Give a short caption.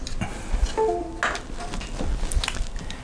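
A few sharp plastic clicks and knocks from a power plug and cable being pulled out of a USB-to-SATA adapter.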